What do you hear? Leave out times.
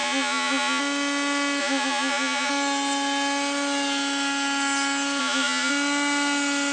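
Router in a router table running with a panel-raising bit while a door panel is fed past it: a steady whine.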